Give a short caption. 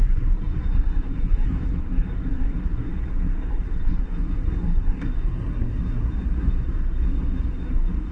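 City bus running, heard from on board: a steady low engine and road rumble with a few knocks and rattles.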